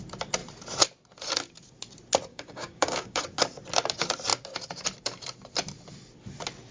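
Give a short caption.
Clicks and clunks of the plastic piano-key buttons on a 1980 Fisher-Price #826 tape player being pressed, with handling of the toy.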